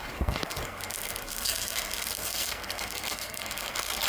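Foil wrapper of an Adrenalyn trading-card packet crinkling as it is opened and the cards are pulled out, with a few sharp clicks in the first second and steady rustling after.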